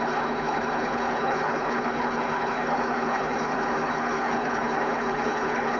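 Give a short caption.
MX-180D variable-speed mini metal lathe.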